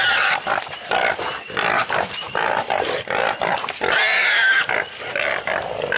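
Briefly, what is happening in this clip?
Feral hog sow squealing, with dogs on it.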